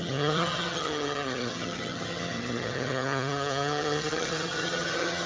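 Sport motorcycle engine revved hard in a burnout, its rear tyre spinning on asphalt. The pitch shoots up in the first second, sags a little, then holds high and slowly climbs.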